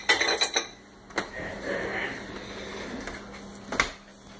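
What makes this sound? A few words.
water tap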